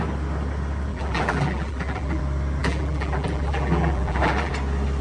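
Liebherr 934 crawler excavator's diesel engine running steadily while its demolition attachment breaks into a steel structure, with irregular clanks and knocks of metal and debris scattered throughout.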